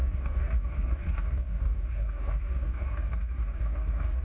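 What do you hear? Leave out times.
Wind rushing over the microphone of a camera mounted on a hang glider in flight: a loud, steady low rumble with a fainter rush of air above it.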